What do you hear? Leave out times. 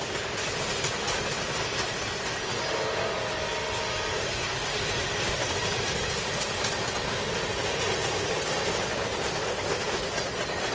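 Freight train of tank cars, covered hoppers and centerbeam flatcars rolling past at speed, steel wheels clattering over the rails in a steady, loud rumble.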